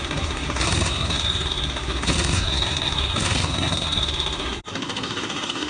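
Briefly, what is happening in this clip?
Motor engine running, in segments that change abruptly as if cut together.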